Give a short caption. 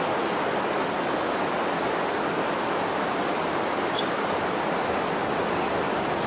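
Steady rushing hiss of running water, even and unbroken.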